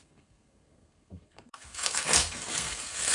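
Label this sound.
storage case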